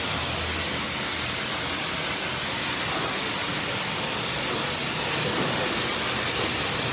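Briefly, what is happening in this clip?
High-pressure car wash spray wand hissing steadily as its jet spatters on a car's body.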